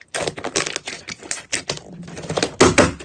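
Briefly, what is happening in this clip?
Fluffy slime being stretched, torn and squeezed by hand, making dense irregular crackles and small pops.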